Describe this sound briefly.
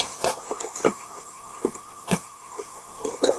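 Light, irregular clicks and taps of fine metal tweezers against a circuit board and the tabletop as tiny surface-mount resistors are picked up, set on their pads and soldered in place. Under them runs a faint steady hum of several tones.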